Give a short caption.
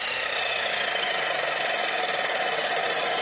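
Miter saw with a diamond blade cutting ceramic tile in quick plunge cuts. It runs continuously, and its whine sags and recovers several times as the blade is pushed down into the tile.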